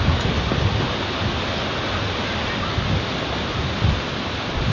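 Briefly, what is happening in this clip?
Wind buffeting the microphone over a steady outdoor hiss, with irregular low gusts.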